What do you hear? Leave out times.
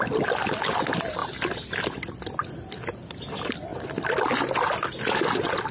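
Muddy water sloshing and splashing in a plastic basin in irregular bursts as a small plastic toy bus is scrubbed by hand under the water.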